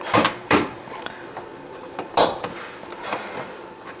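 A power strip being pressed into the perforated rails of a wiring enclosure: three sharp clicks, two close together near the start and one more past the halfway point.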